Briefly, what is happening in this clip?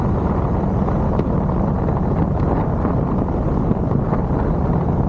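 Harley-Davidson Road Glide Limited's V-twin engine running at a steady cruise, with a low rumble under a rush of wind on the microphone.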